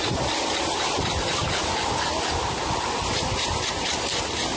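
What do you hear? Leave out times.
Knife blade scraping bristles off a scalded hog's leg and foot in a quick run of short, evenly spaced strokes, hair being stripped from the carcass after a hot-water scald.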